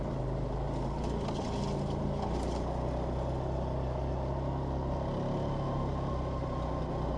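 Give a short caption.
Linhai Big Horn 400 UTV engine running steadily while the machine is driven at an even, modest pace.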